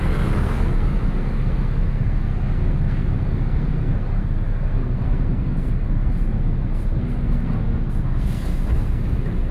Taoyuan, Taiwan - Place the morning
Square in front of the station, Sony PCM D50 + Soundman OKM II
Taoyuan City, Taoyuan County, Taiwan, 11 September 2013